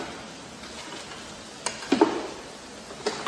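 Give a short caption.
Irregular knocks, clicks and clatter of light model aircraft parts being handled, set down and packed into a cardboard box by hand.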